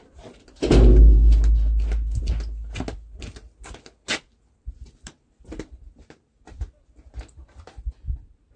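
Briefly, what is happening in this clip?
Kitchen handling sounds while straining pine cone syrup.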